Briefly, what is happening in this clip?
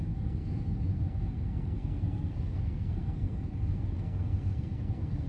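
Steady low rumble of an idling truck engine heard from inside the cab.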